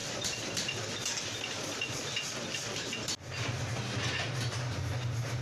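Forge-shop machinery running, with a steady run of light metallic ticks about three a second. A little past halfway the sound cuts abruptly to a strong, steady low machine hum.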